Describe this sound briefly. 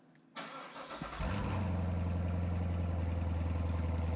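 2017 Corvette Grand Sport's 6.2-litre LT1 V8 cold-starting.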